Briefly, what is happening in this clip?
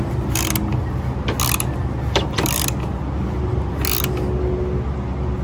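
Ratchet wrench clicking in about six short spurts, spaced irregularly, as the nut on a car battery's negative terminal clamp is tightened. A steady low hum runs underneath.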